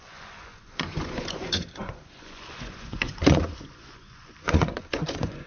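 Irregular hollow knocks, bumps and rattles on a plastic fishing kayak's hull and gear as a hooked fish is brought alongside and lifted aboard. The loudest knocks come about three and a half seconds in and again around four and a half to five and a half seconds in.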